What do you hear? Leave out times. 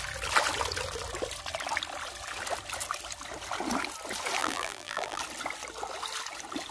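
Shallow river water splashing and trickling, with many small irregular splashes.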